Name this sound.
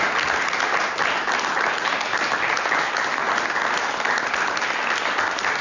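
audience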